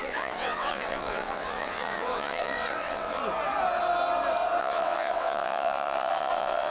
Italian Fans, Aarau, Schweiz - Italian Fans 1
In the European Championship Italy won a match against Spain. The italian fans of Aarau walks through the city and meet at a circle. Signalhorns, singing and shouting.